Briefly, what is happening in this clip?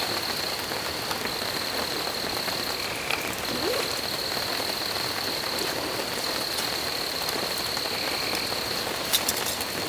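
Heavy rain falling steadily, with a few scattered drip taps.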